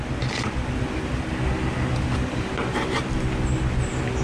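Chef's knife tapping and scraping as diced onion is pushed off a wooden cutting board into a bowl: a few faint clicks, one about half a second in and three in quick succession around 3 seconds, over a low steady hum.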